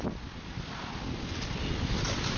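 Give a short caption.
Wind noise on a bicycle-mounted camera's microphone while riding along an asphalt cycle path, mixed with tyre and road rumble.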